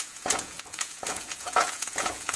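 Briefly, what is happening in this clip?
Steel spoon stirring and scraping dry spice powders and fried onion in a frying pan of hot oil, in a series of short strokes over a light sizzle and crackle as the spices fry.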